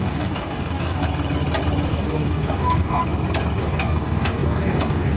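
Farm tractor's diesel engine running steadily at low speed as it moves its trailer, with sharp knocks every half second or so. Two short high beeps about two and a half seconds in.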